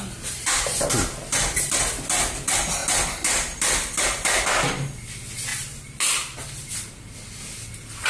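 Hammer blows: a steady run of about a dozen strikes at two or three a second, then a few scattered blows.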